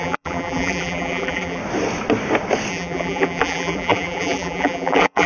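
Scattered sharp clicks and knocks over a steady faint hiss as a sewer inspection camera's push cable is pulled back through the pipe, the loudest knocks coming near the end. The sound cuts out briefly twice.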